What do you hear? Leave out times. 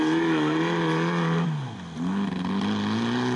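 Engine of an off-road-modified ZAZ Zaporozhets revving hard under load on a sandy course. The pitch climbs, drops away and climbs again several times as the throttle is lifted and reapplied.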